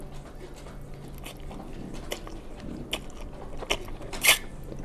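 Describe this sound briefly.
A person chewing and slurping instant ramen noodles close to a clip-on microphone, with sharp wet clicks scattered through.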